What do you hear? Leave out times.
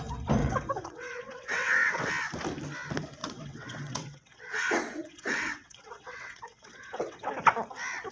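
Alexandrine parakeet calling repeatedly in short separate calls, with pauses between them.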